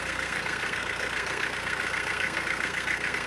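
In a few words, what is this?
sawmill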